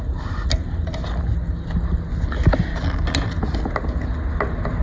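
A screwdriver working the presser-foot screw of an industrial sewing machine to change the foot: a few scattered light metal clicks and taps, the sharpest about halfway through, over a low steady hum.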